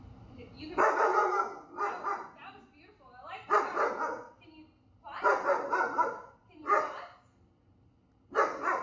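Five-month-old German Shepherd puppy barking in a string of about seven short outbursts, each under a second, with pauses between.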